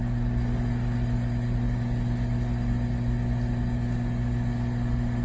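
Hot air rework gun running steadily, a low even hum with a faint hiss of air, as it blows onto a microcontroller to melt the solder under it.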